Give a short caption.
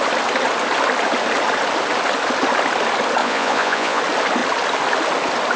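Shallow mountain stream running over rocks and boulders: a steady, even rush of splashing and rippling water.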